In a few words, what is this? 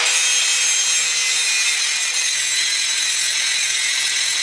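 angle grinder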